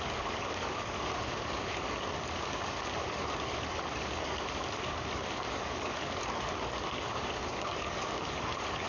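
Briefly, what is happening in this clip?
Steady rain drumming on a corrugated metal roof, heard from underneath, with scattered sharper drip ticks.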